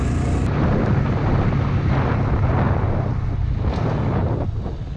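Honda Grom's single-cylinder 125 cc engine running steadily as the bike rides along, under heavy wind buffeting on the microphone.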